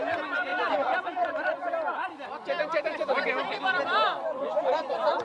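Speech: a man talking into a cluster of press microphones, with other voices talking at the same time.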